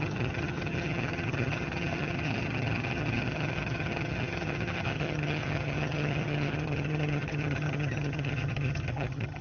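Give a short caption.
A motor scooter's small engine heard from on board.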